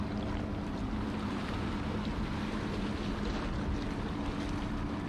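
Wind buffeting the microphone over the wash of sea waves against the rocks, with a faint steady low hum.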